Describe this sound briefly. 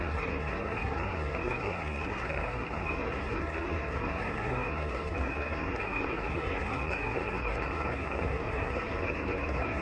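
Steady wind rush over an action camera's microphone on a road bike moving at about 25 to 40 km/h, mixed with tyre noise on asphalt. A faint steady high whistle runs through it.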